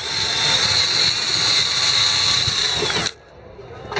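Cordless drill running at steady speed as it bores a hole, for about three seconds, then cutting off suddenly.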